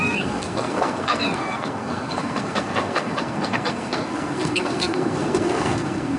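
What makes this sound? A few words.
monkey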